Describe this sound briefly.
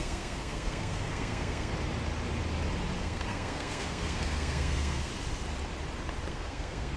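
Road traffic passing on wet tarmac: a steady hiss of tyres on the rain-soaked road under the running of car engines.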